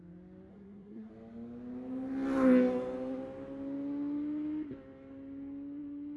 Jacksons Ln, Scarborough, UK - Gold Cup 2020 ...
Gold Cup 2020 ... sidecars and classic superbike pactices ... Memorial Out ... Olympus LS14 intgral mics ...